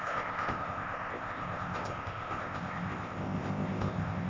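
A steady low engine-like hum, like a motor vehicle idling, with a couple of faint crinkles from a plastic courier pouch being pulled open.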